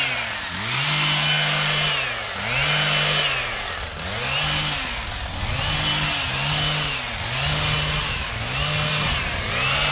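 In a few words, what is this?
hedge trimmer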